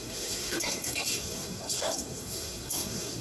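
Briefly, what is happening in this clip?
Dried bay leaves rustling and tapping as they are picked from a plate and dropped one by one into empty glass jars, heard as faint, scattered light clicks.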